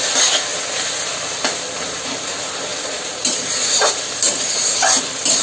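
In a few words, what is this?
frying food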